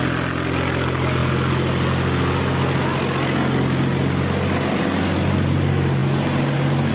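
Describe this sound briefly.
Mahindra tractor's diesel engine running hard under load as it hauls a sand-laden trolley up a steep lane, its pitch rising and falling with the throttle.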